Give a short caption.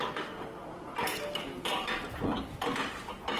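Metal-on-metal clinking and knocking as aluminium clamp inserts are seated in the jaws of a polyethylene pipe butt fusion machine and the clamp bolts are worked with steel spanners.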